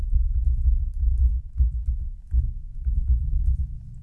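Typing on a computer keyboard: a run of dull keystrokes with a low thud under each, broken by a couple of short pauses.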